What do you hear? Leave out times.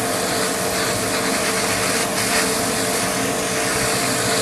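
Steady hiss of an airbrush spraying paint onto a plastic model part, over the steady hum of an electric fan.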